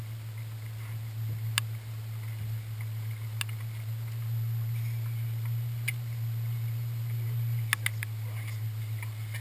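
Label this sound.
trolling motor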